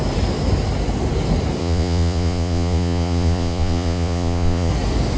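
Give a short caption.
Steady outdoor ambience of a busy shopping street, with an unbroken low rumble and no distinct events.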